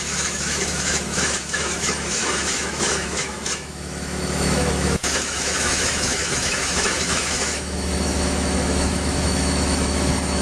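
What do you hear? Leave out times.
Excavator-mounted hydraulic drum cutter milling a concrete wall: a loud, dense grinding and rattling of the rotating pick drum against concrete.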